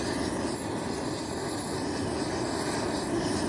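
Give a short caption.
Propane weed-burner torch (a Harbor Freight "flame thrower") burning at full flame with a loud, steady rush.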